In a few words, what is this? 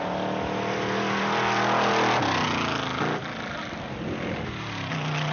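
vehicle engine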